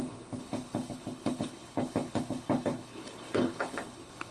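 Quick light taps as the nozzle of a plastic glue bottle dabs liquid glue onto a small piece of cardstock on a tabletop, about four or five a second, with one louder knock about three seconds in.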